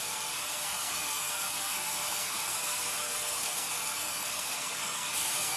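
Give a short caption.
Band sawmill ripping a squared pine beam lengthwise, its band blade cutting steadily through the wood as the carriage feeds the beam: a continuous, even sawing hiss.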